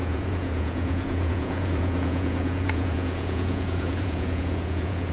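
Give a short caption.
A steady low hum with an even hiss over it, with a couple of faint clicks.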